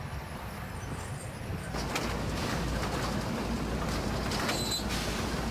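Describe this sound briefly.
Steam locomotive hauling loaded clay wagons, heard from on board.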